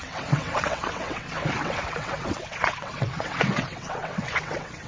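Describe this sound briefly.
Several people walking through tall, wet grass: irregular swishing and rustling of stalks brushing against legs and carried jugs, with footsteps on soggy ground.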